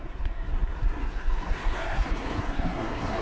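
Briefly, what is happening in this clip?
Outdoor wind rumbling on the microphone.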